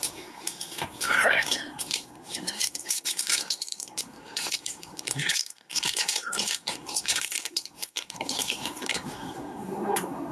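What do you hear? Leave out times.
Pokémon booster pack and trading cards being handled.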